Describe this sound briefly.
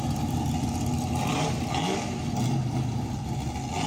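A vehicle engine running steadily and loudly.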